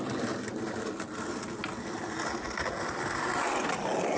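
Skateboard wheels rolling over rough pavement: a steady gritty rumble with a few sharp clicks, growing louder near the end as the board passes close.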